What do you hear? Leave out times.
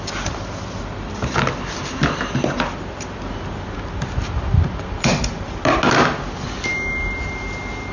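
Hands working open a sealed white paperboard smartphone box: irregular clicks, scrapes and rustles of the cardboard and its seal.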